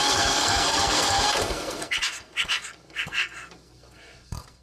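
Yanmar YM2000B two-cylinder diesel engine cranking over, with slow regular compression thumps about five a second, until it stops abruptly about one and a half seconds in. Then a few short metallic clicks and taps.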